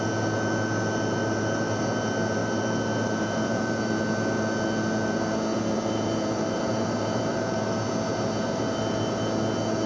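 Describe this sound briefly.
Steady cabin noise of a Bombardier CRJ200 regional jet climbing after take-off: a loud even drone of its General Electric CF34 turbofans and rushing air.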